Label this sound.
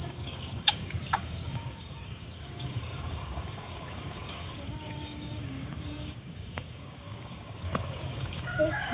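rooster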